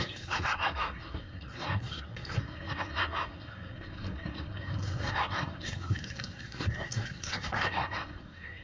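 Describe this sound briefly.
Kitchen knife cutting a rack of raw pork back ribs into single ribs between the bones on a wooden cutting board.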